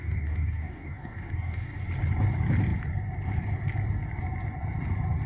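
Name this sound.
bus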